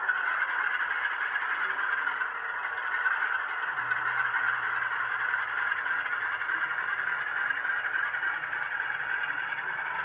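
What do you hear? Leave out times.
Sound-equipped model Class 35 Hymek diesel locomotive running, its DCC sound decoder playing diesel engine sound through the model's small speaker, with the coaches' wheels rattling over the model track.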